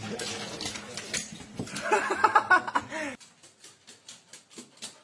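A short vocal sound about two seconds in, then, from about three seconds in, a quick even run of light clicks: a dog's claws ticking on a hardwood floor.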